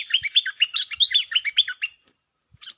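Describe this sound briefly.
Stripe-throated bulbul singing.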